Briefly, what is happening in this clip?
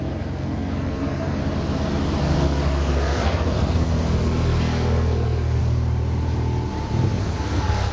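A motor vehicle's engine passing close by on the road.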